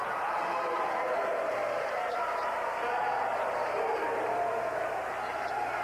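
Crowd noise in a gymnasium: many spectators talking at once in a steady hubbub, with a few faint knocks or claps.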